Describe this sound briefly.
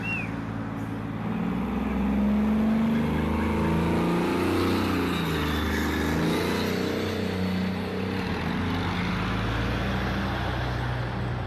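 Engines of a column of heavy military vehicles passing close by on the street.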